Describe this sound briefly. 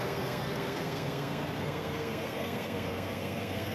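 Diesel engine of a Kobelco SK380 hydraulic excavator running, a deep steady drone that shifts in pitch a few times.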